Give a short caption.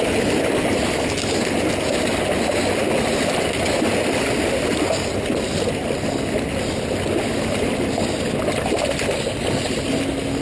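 Small waves washing and sloshing against jetty rocks, an irregular splashing that goes on without a break.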